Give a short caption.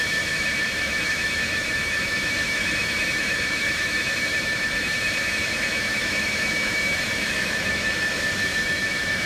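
McDonnell Douglas F-4E Phantom II's twin General Electric J79 turbojets running steadily: a constant jet roar with a high turbine whine made of several steady tones.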